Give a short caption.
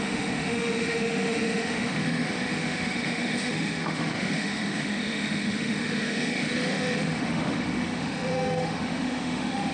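Hyundai Robex wheeled excavator's diesel engine running steadily under working load while the boom and bucket dig and lift earth, its pitch wavering slightly as the hydraulics take up the load.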